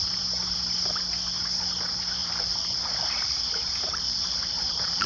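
Steady high-pitched insect chorus, with faint scattered ticks and small splashes of water.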